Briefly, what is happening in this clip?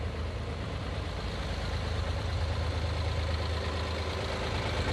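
Engines of vintage tractors running as they drive slowly past in a line.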